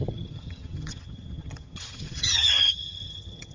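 Whistling Moon Traveler bottle rocket with report going off: a short, loud whistle about two seconds in as it flies, then one sharp bang from the report near the end.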